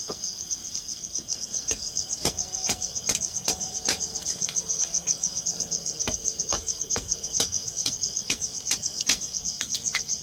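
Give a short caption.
Steady chorus of crickets chirring.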